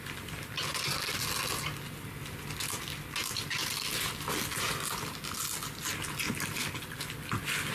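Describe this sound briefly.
A Pembroke Welsh corgi and another dog biting, tearing and crunching the leaves of a raw cabbage.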